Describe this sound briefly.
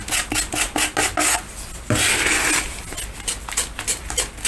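Metal filling knife scraping and slapping through a stiff mix of Polyfilla filler on a mixing board: faint, quick repeated strokes as the filler is mixed thoroughly.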